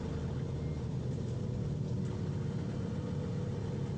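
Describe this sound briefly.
Mercedes-Benz Citaro Facelift city bus heard from inside the passenger cabin while driving: a steady engine drone over road and tyre noise.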